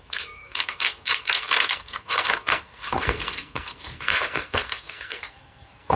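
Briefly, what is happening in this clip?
Paper rustling and crinkling, with small clicks and scrapes, as the stiff card and foil-paper pages of a handmade junk journal are turned and lifted by hand.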